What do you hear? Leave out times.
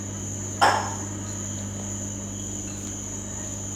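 Steady background of a high-pitched continuous tone over a low hum.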